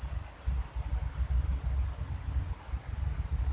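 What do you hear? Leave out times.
A faint, steady, high-pitched insect chorus drones without a break.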